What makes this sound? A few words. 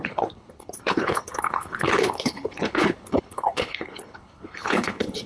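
footsteps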